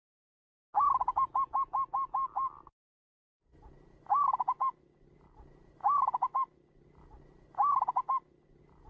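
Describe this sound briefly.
Zebra dove (perkutut) cooing.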